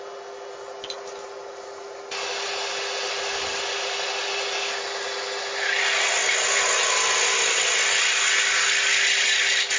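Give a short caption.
Twist drill cutting a hole into a metal blank on a mill-drill, over a steady motor hum.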